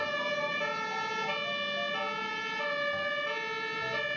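Airport fire truck's two-tone emergency siren, alternating steadily between a low and a high note.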